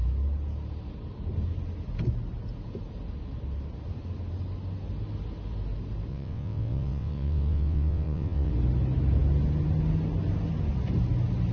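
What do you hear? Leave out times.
Toyota Camry driving on wet city streets.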